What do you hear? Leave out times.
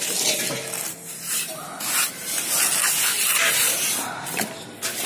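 Mason's steel trowel scraping and rubbing across wet cement plaster, a run of rasping strokes.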